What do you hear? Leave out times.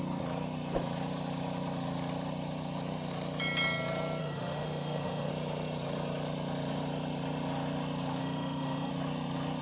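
The 7 hp engine of a walk-behind power weeder running steadily as its rotary tines till the soil.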